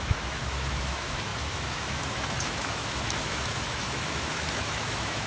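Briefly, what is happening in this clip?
Steady heavy rain falling.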